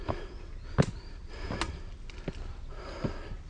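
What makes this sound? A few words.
footsteps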